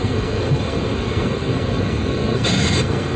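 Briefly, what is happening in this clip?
Steady noise inside a slowly moving car, with several louder bursts of hiss that start and stop abruptly.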